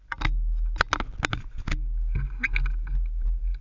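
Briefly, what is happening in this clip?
Handling noise on a gun-mounted GoPro in its housing: rubbing, scraping and knocking as the gun is shifted about, over a steady low rumble.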